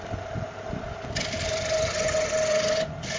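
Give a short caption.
Wood lathe running with a hand gouge cutting into a spinning wood blank: a steady hum under a rough scraping hiss.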